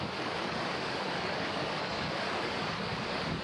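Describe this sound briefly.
Fast glacier-fed creek rushing over rocks as loud, steady whitewater.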